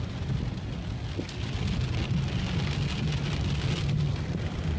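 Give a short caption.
Heavy rain pelting down.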